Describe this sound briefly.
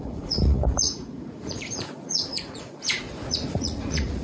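Pet otter giving many short, high chirps and squeaks while it burrows into bedding.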